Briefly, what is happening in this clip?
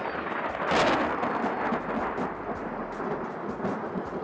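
Thunderstorm.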